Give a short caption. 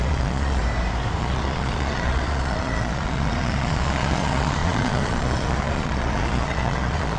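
Steady, loud vehicle rumble, heaviest in the low end, with no break or sudden event.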